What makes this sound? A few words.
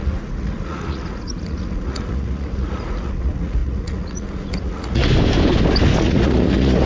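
wind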